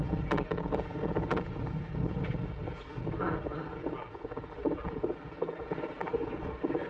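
Wind buffeting and handling noise on a moving handheld microphone: a steady low rumble with a few sharp clicks, and faint indistinct voices under it.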